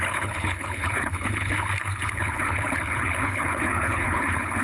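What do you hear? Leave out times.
Rushing and splashing whitewater against a surfboard's nose-mounted camera as the board rides broken waves, a loud continuous wash with a low rumble.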